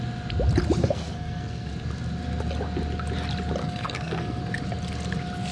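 Pool water splashing and trickling as the water-filled end of a vacuum hose is handled at the pool's edge, with one louder splash about half a second in. A steady hum runs underneath.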